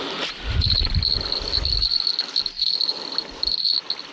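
A cricket chirping: a high, pulsing trill that starts about a second in and keeps going, over low rumbling noise in the first two seconds.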